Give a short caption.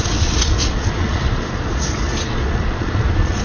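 Close-up eating sounds: soft smacks and small clicks of a person handling and chewing fresh leafy greens with plastic-gloved hands.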